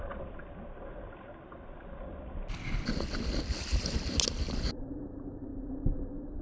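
Choppy river water sloshing and lapping close to a camera at the waterline, with a low rumble throughout and one sharp click about four and a half seconds in.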